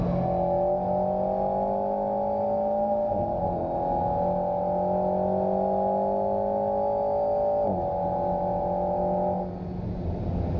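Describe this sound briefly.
Alpine A110's turbocharged 1.8-litre four-cylinder engine heard from inside the cabin under hard acceleration. Its note climbs steadily and drops at each upshift.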